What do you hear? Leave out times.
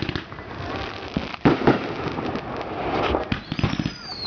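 Fireworks going off.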